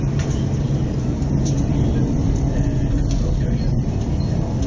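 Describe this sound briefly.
Loud, steady roar of storm wind and heavy sea heard from a container ship's bridge, over a steady low hum.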